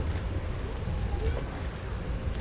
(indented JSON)
{
  "title": "refrath, saaler mühle, wellenbad - refrath, saaler mühle, mediterana, wellenbad",
  "description": "soundmap: refrath/ nrw\nrefrath, mediterana - wellenbad und pumpanlage, letzte badgeräusche vor dem umbau der alten hallenanlage im juli 2008\nproject: social ambiences/ listen to the people - in & outdoor nearfield recordings",
  "latitude": "50.97",
  "longitude": "7.14",
  "altitude": "93",
  "timezone": "GMT+1"
}